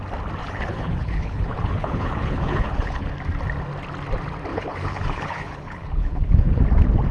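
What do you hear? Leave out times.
Small lake waves lapping and splashing against shoreline rocks, with wind rumbling on the microphone.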